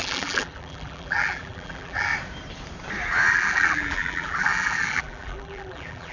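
A crow cawing: two short caws, then two longer, harsh caws, over steady background noise.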